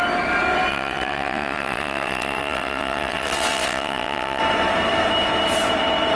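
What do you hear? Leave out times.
Freightliner Class 66 diesel locomotive, with its two-stroke V12 engine, hauling a train of container flat wagons slowly past.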